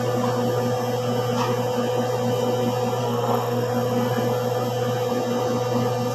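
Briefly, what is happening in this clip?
A steady electric motor hum with a constant tone runs throughout, with a few faint clicks and taps as chicken is picked apart in a plastic food tray.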